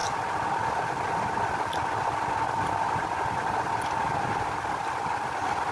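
Steady mechanical background hum with a faint high steady tone, and a few soft scattered clicks.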